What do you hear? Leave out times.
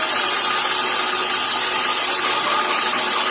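Metal lathe running steadily, spinning a large disc-shaped metal workpiece: a constant machine whine over a steady hiss.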